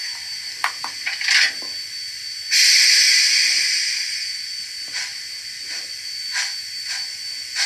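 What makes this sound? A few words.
model train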